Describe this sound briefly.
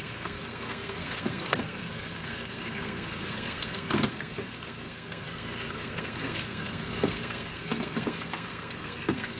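A steady engine hum with occasional short knocks.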